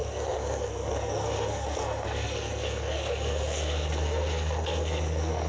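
Plastic toy crane truck pushed by hand along a concrete ledge, its plastic wheels rolling with a steady gritty rumble, with a few light clicks.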